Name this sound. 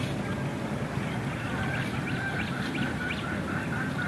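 bird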